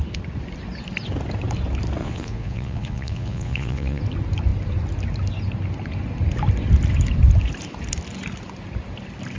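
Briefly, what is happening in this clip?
House sparrows bathing in a stone birdbath, splashing and fluttering in the water over a steady trickle of water from a small bubbler. The splashing comes in louder bursts a few times.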